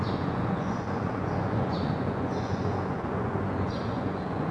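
Short high chirps, like a small bird calling, repeating about every half second with a brief pause midway, over a steady low room hum.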